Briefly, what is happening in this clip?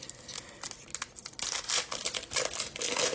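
Foil wrapper of a Bowman baseball card pack being torn open and crinkled by hand.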